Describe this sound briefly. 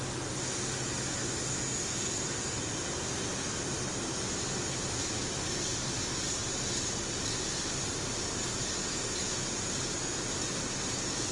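Steady, loud mechanical drone with a constant low hum under an even hiss, unchanging throughout: industrial machinery running in the turbine hall during the crane lift.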